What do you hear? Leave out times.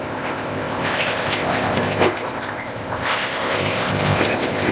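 Hydraulic demolition excavators tearing down a brick building: continuous crunching and clattering of masonry and debris falling.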